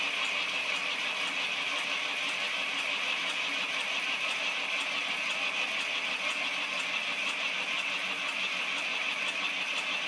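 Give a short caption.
Fordson New Performance Dexta tractor's three-cylinder diesel engine running at a steady idle.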